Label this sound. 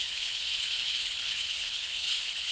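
frying pan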